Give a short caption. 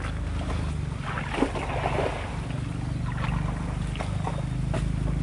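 Leafy stalks of yellow velvetleaf (genjer) rustling and snapping sharply as they are picked by hand, many short snaps at uneven intervals.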